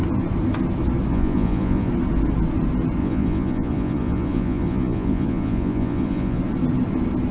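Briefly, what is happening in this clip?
A steady low hum, as from a fan or motor, runs at an even level throughout.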